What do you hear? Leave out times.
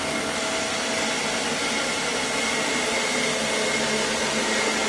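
ILIFE V5S robot vacuum running: a steady motor and suction hum with a thin high whine held throughout.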